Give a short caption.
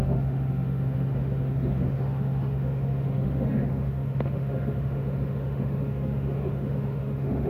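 Diesel engine of an ÖBB class 5022 diesel multiple unit running under load, heard inside the passenger cabin as the railcar pulls away and gathers speed, with rumbling wheel and running noise.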